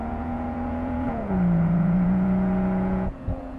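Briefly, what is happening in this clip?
BMW 2 Series Coupé engine.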